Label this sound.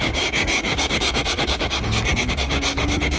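sniffing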